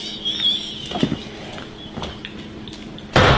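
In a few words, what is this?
laughter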